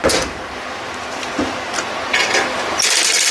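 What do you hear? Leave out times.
A cordless drill with a socket spinning bolts out of a lawn tractor's exhaust shield in three short runs.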